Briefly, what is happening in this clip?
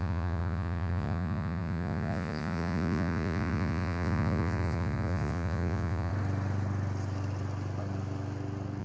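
Lawn mower engine running steadily while cutting grass, its level swelling and easing slightly.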